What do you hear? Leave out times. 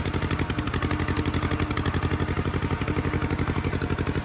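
1956 John Deere 420W tractor's two-cylinder engine running steadily under way, its exhaust firing in a fast, even pulse. The engine runs smoothly.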